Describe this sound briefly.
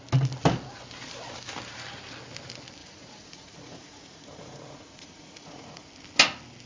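An egg frying in oil in an old flat black iron griddle pan.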